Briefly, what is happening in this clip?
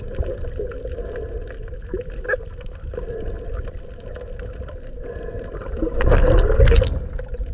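Underwater sound picked up by a camera held in the water.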